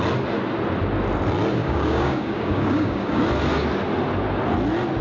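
Monster Jam truck Dragon's supercharged V8 engine revving hard, its pitch rising and falling over and over within a loud, rough engine roar.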